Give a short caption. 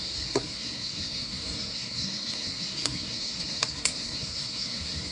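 Chorus of cicadas singing in a steady, high, unbroken hiss, with four sharp clicks scattered through it.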